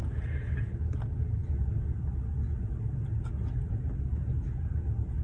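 A steady low hum with faint scrapes and clicks of a metal fork stirring a thick cornstarch-and-water mix in a plastic cup.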